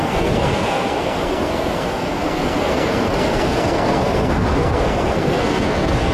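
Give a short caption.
Sea waves washing and breaking against the boulders of a rock jetty, with wind buffeting the microphone.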